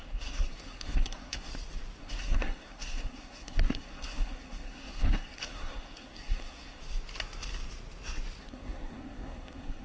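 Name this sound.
footsteps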